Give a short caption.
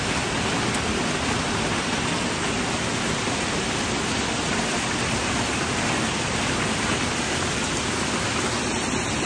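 Heavy hail pouring down onto grass and bare ground, a steady, dense hiss of countless hailstones.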